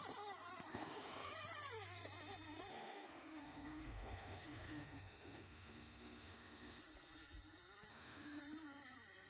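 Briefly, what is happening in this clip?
Axial Capra radio-controlled crawler's electric motor whining as it climbs rock, its pitch wandering up and down with the throttle, over a steady high-pitched tone.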